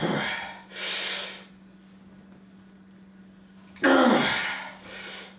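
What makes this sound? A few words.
grunting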